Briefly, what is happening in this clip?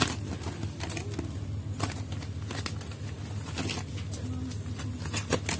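Clear plastic packaging of stationery sets crinkling and rustling as it is handled, with several sharp crinkles spread through, over a steady low hum.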